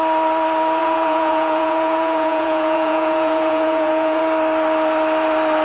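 A male football commentator's long goal cry, one drawn-out 'gol' held on a single steady note, over a cheering stadium crowd.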